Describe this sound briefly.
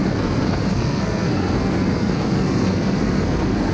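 Inpaer Conquest 180 light aircraft in cruise, heard from an outside-mounted camera as a loud steady rush of wind and engine noise.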